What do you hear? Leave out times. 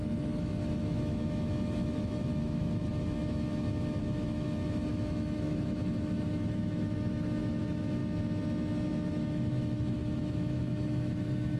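Inside the cabin of a Boeing 737-800, its CFM56-7B turbofan engines running at takeoff thrust: a loud, steady rumble with steady engine hum lines, as the jet leaves the runway and climbs.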